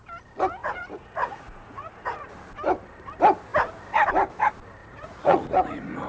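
Several dogs barking and yelping in short, repeated calls.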